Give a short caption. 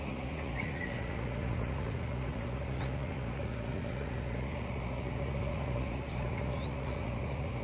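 JCB backhoe loader's diesel engine running steadily while the backhoe digs soil, with scattered short high chirps over the engine note.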